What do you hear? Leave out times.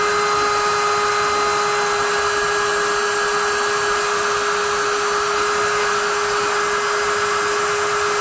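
CNC router spindle milling 1.5 mm brass sheet with a small end mill, running as a steady whine over a hiss.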